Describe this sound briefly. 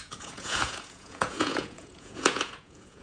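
Crunchy buckwheat chunks crunching as they are broken apart by hand, bitten and chewed: an irregular run of crisp crunches with brief pauses, louder in a few clusters.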